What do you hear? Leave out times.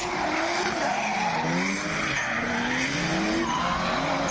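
Drift cars sliding through a corner: engines revving up and down again and again as the throttle is worked, over the steady noise of tyres spinning and sliding on the asphalt.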